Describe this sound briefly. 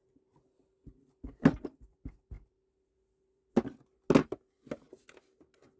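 Irregular knocks and taps of a clear acrylic stamp block against an ink pad and paper on a tabletop during rubber stamping.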